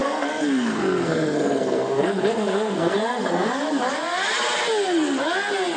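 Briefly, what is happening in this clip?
Sport motorcycle engine revved hard and let fall over and over during stunt riding.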